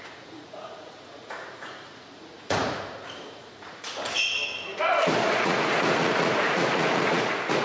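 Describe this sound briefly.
Table tennis ball clicks sharply off bat and table a few times in a large hall.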